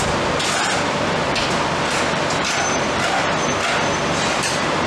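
Metal spatula scraping and chopping ice cream mix on the frozen steel plate of a tawa (rolled) ice cream machine, in a series of short strokes about one a second, over a steady hiss. The mix is setting hard on the cold plate.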